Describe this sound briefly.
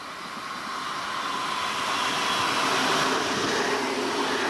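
DB Class 424 and 425 electric multiple units pulling into the platform.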